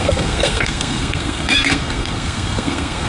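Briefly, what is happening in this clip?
Metal cookware and utensils clinking and scraping: scattered light clicks and a few short, louder clatters.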